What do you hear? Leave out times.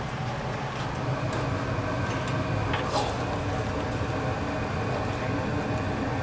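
Busy food-stall ambience: a steady low hum with background voices, and a few light clicks.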